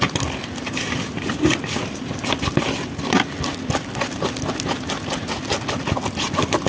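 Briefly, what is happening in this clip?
Silicone spatula stirring and folding sticky wet bread dough in a plastic mixing bowl.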